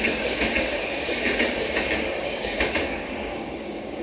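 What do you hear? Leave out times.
An Indian express train running through at speed.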